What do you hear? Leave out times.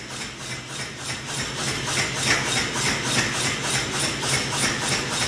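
Massey self-contained pneumatic power hammer idling with no work on the anvil.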